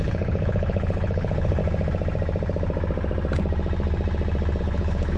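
Fishing boat's engine running steadily with a fast, even pulse, and a single brief click about three seconds in.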